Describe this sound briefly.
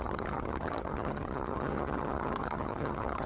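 A low rumble inside a car.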